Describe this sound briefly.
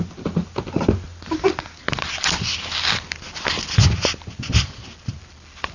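Irregular knocks, taps and rustles of a handheld video camera being handled and moved.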